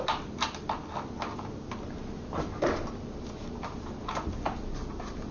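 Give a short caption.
Scattered light clicks and knocks of a key being worked in an e-bike's battery lock and the battery being handled against its frame mount.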